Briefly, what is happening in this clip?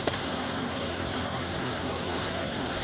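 Water jets spraying hard into a high banker's hopper from angled slices cut in its spray plumbing, over the steady hum of the small engine-driven water pump feeding it. Occasional short clicks of gravel land in the hopper.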